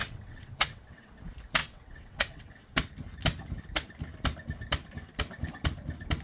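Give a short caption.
1935 Ruston Hornsby 6PB single-cylinder stationary engine starting from cold.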